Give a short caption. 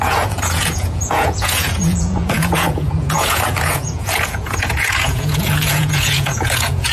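Steel trowel scraping and slapping sandy render, scooped from a plastic tub and spread into a quoin mould, in an irregular run of short scrapes and knocks, over a low steady hum.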